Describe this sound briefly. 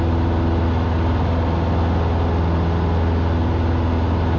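Cessna 150's four-cylinder Continental O-200 engine and propeller running at full power through the takeoff roll and climb-out: a steady, loud drone with a strong low hum that does not change.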